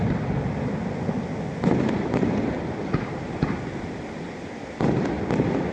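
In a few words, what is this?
fireworks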